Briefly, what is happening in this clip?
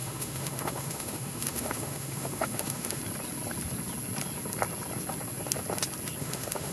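Water boiling hard in a wide metal pan over a wood fire: a steady bubbling hiss with scattered sharp pops.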